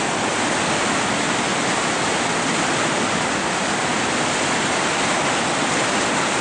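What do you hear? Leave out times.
Swollen, fast-flowing floodwater rushing in a steady, loud roar around trees and brush.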